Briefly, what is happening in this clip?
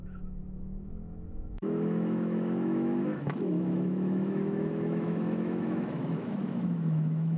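Competition car's engine heard from inside the car, accelerating hard and shifting up through the gears, the note climbing and dropping with each change.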